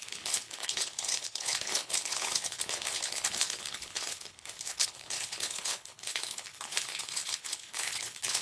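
Plastic packaging of a diamond painting kit crinkling and rustling as it is handled, an irregular crackling that goes on throughout.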